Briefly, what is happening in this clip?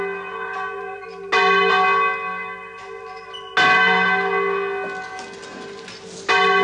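Large church bell tolling.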